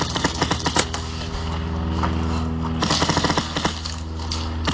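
HPA airsoft rifle firing three rapid full-auto bursts, each about a second long, a quick string of sharp cracks.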